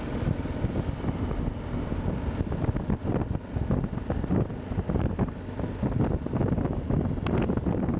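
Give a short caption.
Motorcycle engine running at a steady riding pace, heard from on the bike, with uneven buffeting and road noise.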